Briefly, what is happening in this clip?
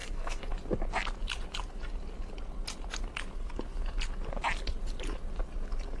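A person chewing braised meat close to a clip-on microphone, with frequent uneven crunches and sharp wet mouth clicks.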